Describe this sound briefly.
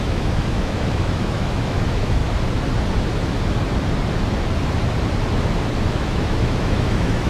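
Fast creek water rushing through a rocky canyon, a steady even rush.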